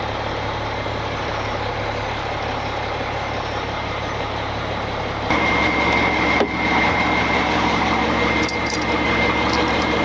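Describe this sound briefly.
Heavy tow truck's engine idling steadily.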